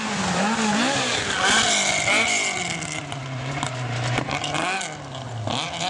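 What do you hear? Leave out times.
Classic rally car engines revving hard as the cars pass on a gravel stage, climbing in pitch and dropping back again and again as they change gear.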